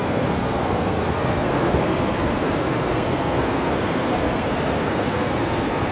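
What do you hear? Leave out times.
Steady rushing of a fast-flowing river, an even wash of water noise with no break.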